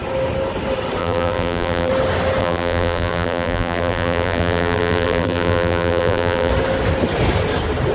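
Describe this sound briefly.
Cat 390F L hydraulic excavator working under load, its C18 diesel engine and hydraulics running with a steady whine as it digs and swings.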